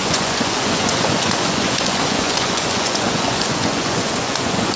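Campfire dying down: a faint steady hiss with scattered sharp crackles and pops.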